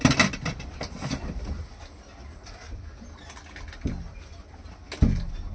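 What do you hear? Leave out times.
Water splashing in a small pit as something thrashes below the surface, with several sudden splashes and knocks.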